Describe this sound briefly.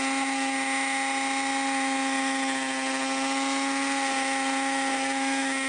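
Electric blender running at speed while pureeing the cooked cauliflower soup, a steady motor whine.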